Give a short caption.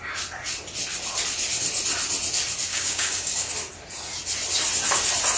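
Black felt-tip marker scribbling fast back and forth on paper over a cardboard backing, colouring in a solid area. The scratching comes in quick runs of strokes broken by short pauses.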